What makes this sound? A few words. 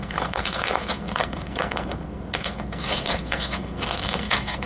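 plastic wrapper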